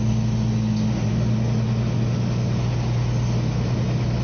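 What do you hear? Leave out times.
LAZ city bus heard from inside the cabin while driving, its engine running steadily.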